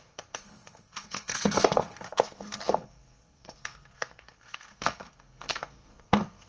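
Plastic parts of a Mondial desk fan clicking, scraping and rattling as the housing is handled and pulled apart, with a denser stretch of scraping about one and a half seconds in and scattered sharp clicks after it.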